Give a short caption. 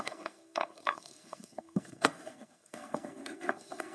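A small plastic toy figure handled against a hollow plastic playset, making irregular light clicks and taps.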